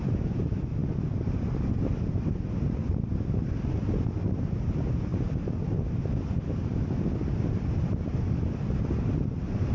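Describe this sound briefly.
Steady, loud wind rushing over the microphone, mixed with the low road noise of a car driving at highway speed.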